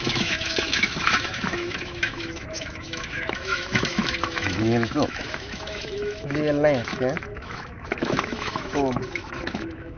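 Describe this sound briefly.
Live crabs, fish and snails in a metal basin, shifting and scrabbling in a run of small wet clicks and crackles, with water trickling off the catch.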